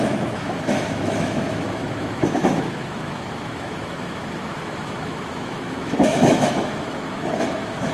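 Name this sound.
traffic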